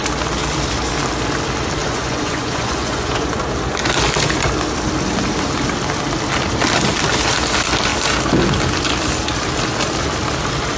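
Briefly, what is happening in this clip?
Pan of ground beef, rice and tomato sauce simmering steadily on the stovetop. A few clicks and scrapes of a spatula against the pan come as shredded cheese is stirred in.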